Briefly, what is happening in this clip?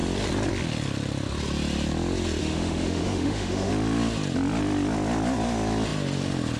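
Enduro motorcycle engine running hard, its revs rising and falling again and again as the throttle is opened and closed.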